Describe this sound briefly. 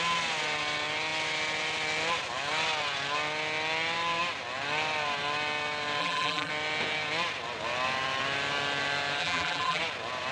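Homemade circular saw bench cutting a hardwood log.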